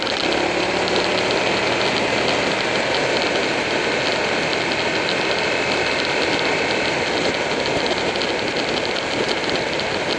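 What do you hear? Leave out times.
Steady wind rush on the microphone of a camera riding on a motorcycle at road speed, with the motorcycle's engine running underneath.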